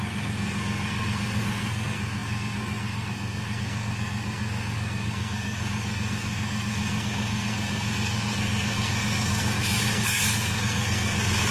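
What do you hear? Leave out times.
Lead GE diesel-electric locomotives of a freight train, an ES40DC and a CW44AH, running as they approach and pass, their low engine hum growing steadily louder.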